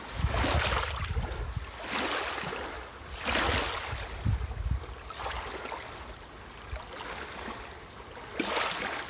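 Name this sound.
water waves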